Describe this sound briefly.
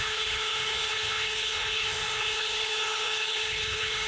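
DeWalt cordless drill running with a steady whine, drilling through an aluminium rail into a concrete pad. It runs in two long stretches with a short break.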